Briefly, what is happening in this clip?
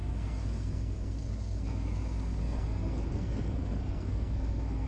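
Whale-watching boat's engine running steadily, a low rumble that does not change.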